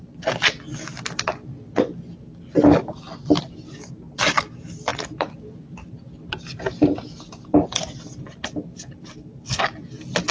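Hands handling baseball cards and a foil card-pack wrapper: irregular crinkles, rustles and short card clicks and taps.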